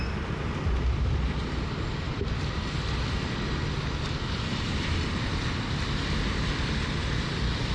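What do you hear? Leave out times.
Gridlocked city traffic: a steady low rumble of engines and road noise.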